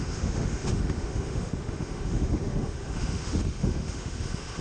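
Wind buffeting the microphone of a camera riding along with a bunch of road racing bicycles at speed, a steady low rushing, with the rolling noise of tyres on asphalt underneath and a faint click now and then.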